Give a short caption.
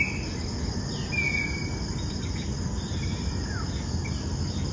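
Pre-dawn chorus of insects, crickets among them, shrilling steadily in high bands.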